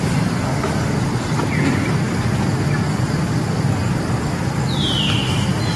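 A short, high-pitched animal call that falls in pitch near the end, with a faint chirp earlier. It sits over a quiet outdoor background hum, and a single sharp click sounds about a second in.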